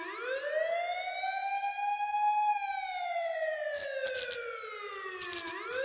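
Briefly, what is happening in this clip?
A wailing siren.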